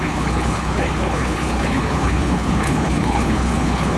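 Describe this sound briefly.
A steady low motor drone runs throughout, with indistinct chatter of people over it.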